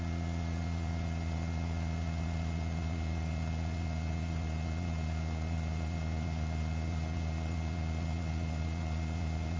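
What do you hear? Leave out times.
Steady drone of a news helicopter's engine and rotor heard from inside the cabin: an even low hum with several steady tones above it.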